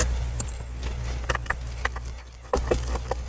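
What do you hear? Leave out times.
Phillips screwdriver backing out the bottom-cover screws of a Lenovo Legion 5 Pro laptop: scattered small clicks and taps of the metal tip on the screws and the plastic case.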